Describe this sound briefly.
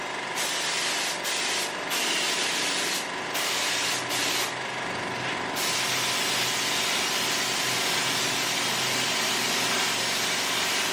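Gravity-feed compressed-air spray gun hissing steadily as it sprays clear coat onto a motorcycle wheel. The hiss thins briefly several times between passes.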